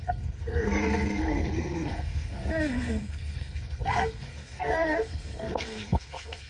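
Young exotic bully puppies whining and whimpering as they play, a longer call about half a second in and then several short wavering whines. Two sharp knocks about five and a half seconds in are the loudest sounds, over a steady low hum.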